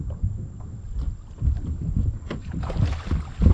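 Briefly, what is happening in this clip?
A fishing kayak moving on river water, with uneven low knocks and rumble from the water and from wind on the microphone.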